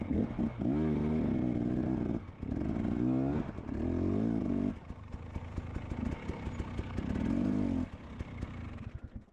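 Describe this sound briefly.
Dirt bike engine revving up and down under load on a steep climb, the pitch rising and falling with the throttle.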